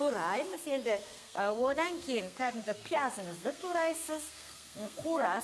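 Chicken breast pieces and onion sizzling in a frying pan while being stirred with a silicone spatula, with short faint crackles. A woman talks over it, louder than the frying.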